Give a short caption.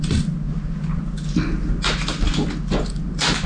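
Scattered light clicks and taps as a cat wand toy and its string lure are handled and moved about.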